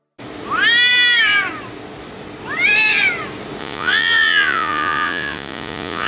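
Two cats yowling at each other in a fight standoff: four long, drawn-out yowls, each rising then falling in pitch, with short gaps between them.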